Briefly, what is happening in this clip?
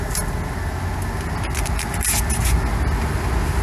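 Car's engine and road rumble heard from inside the cabin while driving through a flooded street, steady and low.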